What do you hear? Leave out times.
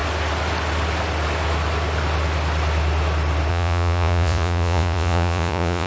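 Diesel-hauled passenger train crossing a short steel deck bridge.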